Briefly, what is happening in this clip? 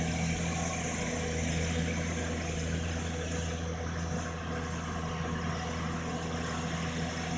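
Timberjack forestry harvester's diesel engine running steadily.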